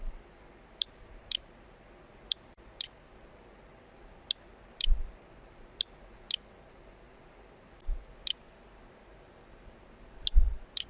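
Computer mouse clicking: about a dozen sharp clicks spaced irregularly, some in quick pairs. A few dull low thumps come in the middle and near the end, and they are the loudest sounds.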